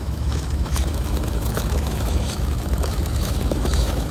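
Redcat Gen7 RC rock crawler creeping slowly over a concrete block, its tyres crunching on grit and dry pine needles, with scattered small clicks and ticks.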